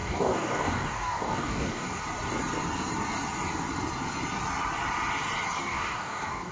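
Rebuilt West Country class steam locomotive 34028 Eddystone moving slowly, with a steady hiss of escaping steam and a few short puffs.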